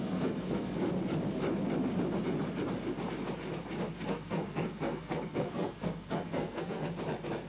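GWR 'Dukedog' 4-4-0 steam locomotive working a train, with a rush of steam and running noise. About halfway through its exhaust beats stand out clearly as an even chuff, roughly three a second.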